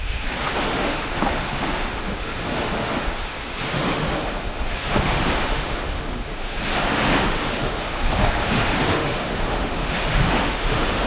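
Wind gusting on the microphone: a steady rushing noise that swells and eases several times.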